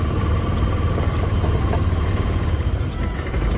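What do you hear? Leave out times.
Vehicle engine running steadily with a deep rumble, heard from inside the cab while driving.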